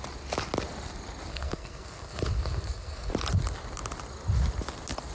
Soundscapes > Nature
walking in forest
Strolling in forest with recording by iphone.